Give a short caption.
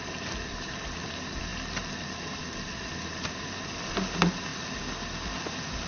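Water boiling hard in a pan on a portable gas burner at high heat, a steady hiss. A few light clinks of a wire-mesh skimmer against the pan as fried tofu pouches are pushed under.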